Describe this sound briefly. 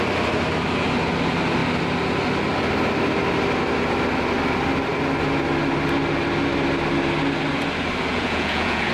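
Inside a Mercedes-Benz Conecto G articulated city bus under way: a steady drone of engine, drivetrain and road noise, the engine note rising and falling as the bus speeds up and slows.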